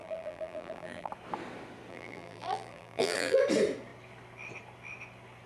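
A baby cooing and grunting in short croaky sounds, with a louder, raspy grunt a little over three seconds in.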